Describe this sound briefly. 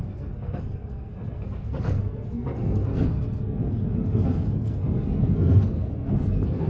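Kintetsu 80000 series 'Hinotori' limited express running, heard from inside the passenger cabin.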